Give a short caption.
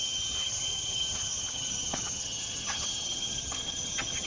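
Forest insects shrilling in one steady, continuous high-pitched tone.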